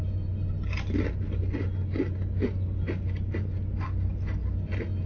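Black ghost-pepper potato chips being bitten and chewed: a run of crisp crunches, about two to three a second.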